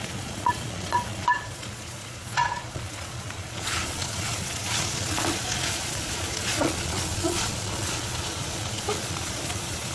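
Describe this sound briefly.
A wooden spatula stirring dry mackerel, onions and spring onions in a nonstick frying pan, clacking sharply against the pan a dozen or so times over a low sizzle.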